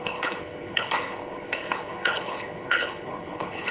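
A steel spoon stirs chopped coriander, mint and green chilli, clinking against the ceramic bowl and the glass in irregular taps about twice a second.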